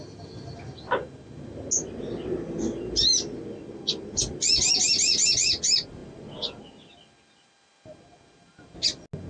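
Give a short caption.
Female olive-backed sunbird calling in breeding condition.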